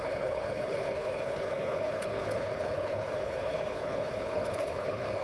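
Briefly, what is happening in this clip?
Boeing 707's Pratt & Whitney JT3D-7D turbofan engines running at low power on the ground, heard from inside the cockpit as a steady, even drone with a strong mid-pitched hum.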